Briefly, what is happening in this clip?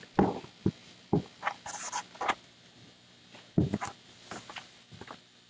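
Handling noise from a camera being repositioned: a run of small clicks, taps and rustles.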